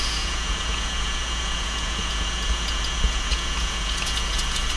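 Steady low hiss and hum of a quiet workbench while a phone and small tools are handled, with a couple of sharp light clicks near the end.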